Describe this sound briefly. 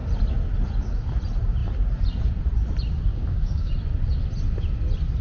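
Small birds chirping in many short, high, downward-sliding notes over a steady low rumble.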